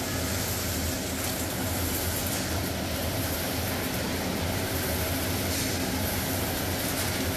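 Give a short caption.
Steady running noise of crab-meat processing machinery, a continuous mechanical drone with a low hum and a steady mid-pitched tone.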